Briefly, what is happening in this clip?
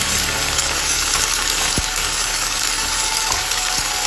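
Onion masala with freshly added tomato purée sizzling in hot oil in a pan: a steady crackling hiss of frying.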